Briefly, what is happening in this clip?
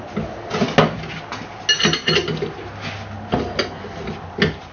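Irregular metallic clanks and clicks from a ratchet wrench and steel bar working the screw of a C-frame bushing press, forcing a bushing into a steel lower control arm as the press tightens.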